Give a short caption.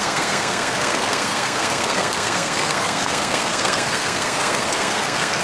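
Steady, heavy rain falling, a dense even hiss of drops on surfaces.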